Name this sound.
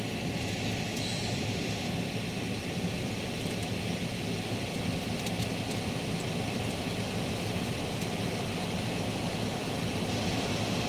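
helicopter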